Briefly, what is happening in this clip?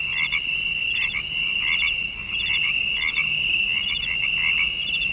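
Wild animal calls.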